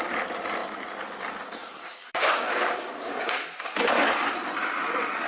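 Skateboard wheels rolling over rough asphalt, a steady gritty rumble. It cuts off abruptly about two seconds in, starts again straight away, and stops sharply at the end.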